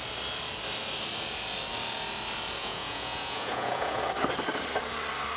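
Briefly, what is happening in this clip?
Abrasive chop saw cutting through a stainless steel exhaust pipe: the motor spins up with a rising whine.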